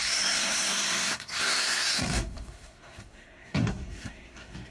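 Cordless drill driving screws, running in two bursts of a motor whine, the first about a second long and the second shorter, ending with a thud. A single sharp knock follows a little later.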